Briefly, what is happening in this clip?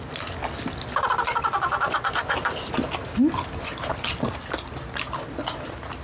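Eating sounds from a mukbang of grilled food: chewing, lip-smacking and short mouth clicks scattered throughout.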